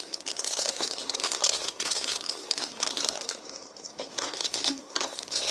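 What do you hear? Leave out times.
Clear plastic bread bags crinkling and rustling as bakery rolls are unwrapped by hand.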